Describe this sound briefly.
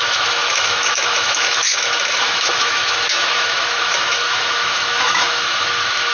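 Silicone spatula stirring a thick milk-and-cornstarch sauce in a stainless steel saucepan.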